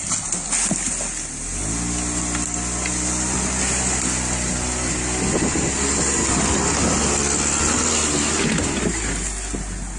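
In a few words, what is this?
all-terrain vehicle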